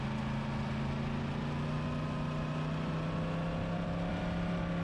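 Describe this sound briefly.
Yamaha FZ-10's crossplane inline-four engine running under way, over a steady rush of noise. Its pitch holds.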